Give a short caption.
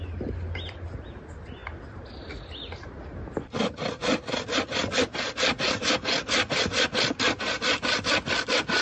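A hand saw cutting through wood.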